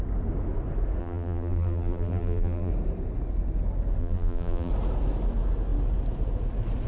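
Steady wind rumble buffeting a GoPro's microphone, over the wash of ocean surf.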